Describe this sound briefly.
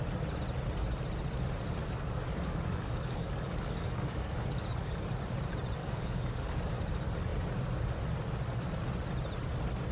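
Steady low rumble of distant road traffic.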